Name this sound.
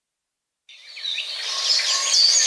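chime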